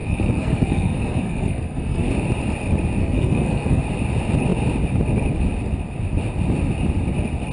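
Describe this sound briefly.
Wind buffeting the microphone of a camera riding along on a moving bicycle: a loud, steady low rumble.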